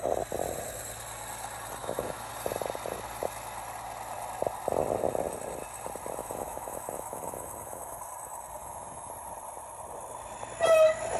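Tractor-drawn potato digger running through the field: irregular clattering and knocking of its chain bed over the steady hum of the tractor. About ten and a half seconds in, a short, loud horn-like tone with several overtones sounds once.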